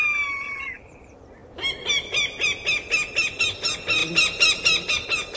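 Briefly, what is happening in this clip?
A falcon calling.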